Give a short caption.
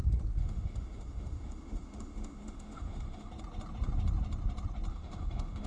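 A steady machine hum runs throughout.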